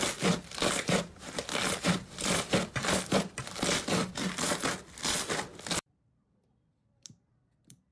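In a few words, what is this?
slime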